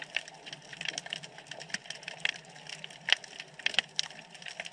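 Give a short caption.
Underwater ambient crackle: a dense, continuous patter of tiny sharp clicks heard through an underwater camera on a rocky seabed.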